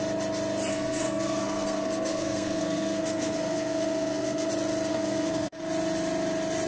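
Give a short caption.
Half-speed bench grinder fitted with 250 mm CBN wheels running steadily: a constant motor hum with a steady whine.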